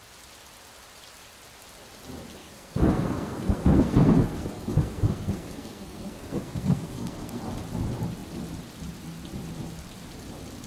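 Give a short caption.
Heavy rain falling steadily, with two claps of thunder.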